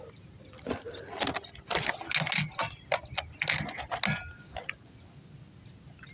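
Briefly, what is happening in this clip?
Scattered clicks and knocks of rifle handling.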